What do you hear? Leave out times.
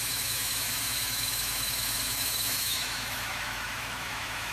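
Robotic plasma cutting torch cutting metal: a steady hiss with a thin high whine.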